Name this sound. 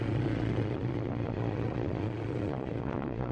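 ATV engine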